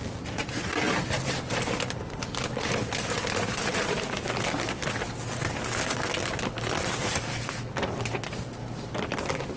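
Plastic vacuum-sealing bag crinkling and rustling as it is handled with gloved hands, in irregular bursts with a louder crinkle about half a second in.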